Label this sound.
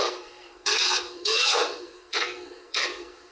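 ladle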